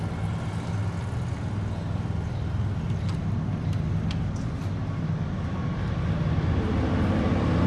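A steady low mechanical hum, growing somewhat louder near the end, with a few faint ticks.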